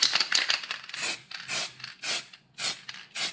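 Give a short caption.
Aerosol spray paint can.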